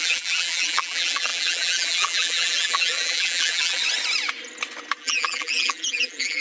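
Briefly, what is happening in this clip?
Sped-up audio of house cleaning.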